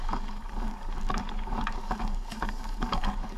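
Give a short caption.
Steady rushing wind noise on the microphone, with scattered crunches of movement over dry leaves and gravel on a forest trail.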